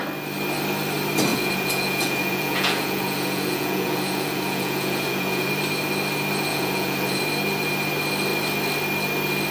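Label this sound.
power hammer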